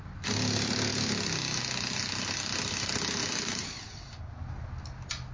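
Cordless impact wrench hammering on the seized nut of a snowmobile's front shock and trailing-arm bolt for about three and a half seconds, starting about half a second in, then stopping; the nut is breaking loose.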